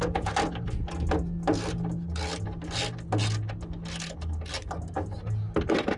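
Hand ratchet wrench clicking in short, uneven strokes as a bolt at the fender's hood strut mount is worked, over a low wind rumble on the microphone.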